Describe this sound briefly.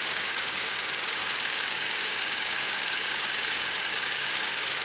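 Toyota HiAce's 2.7-litre petrol four-cylinder engine idling steadily, heard close up with the engine cover open.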